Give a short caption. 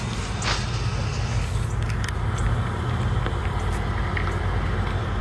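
Cars driving on a road: a steady low rumble of engine and road noise.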